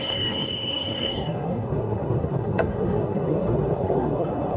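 A TGV high-speed train rolls slowly along the platform. A high steady squeal cuts off about one and a half seconds in, leaving the steady rumble of the wheels on the rails.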